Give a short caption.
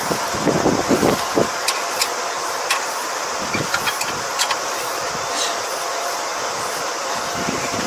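Scattered metal clicks and taps.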